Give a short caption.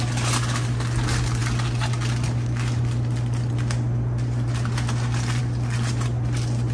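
Aluminium foil crinkling and rustling in irregular little crackles as it is folded by hand around a potato, over a steady low hum.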